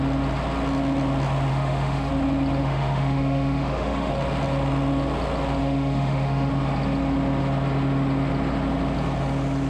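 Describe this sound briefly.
John Deere 648R stand-on mower's engine and 48-inch cutting deck running steadily while mulching leaves with X-Blades.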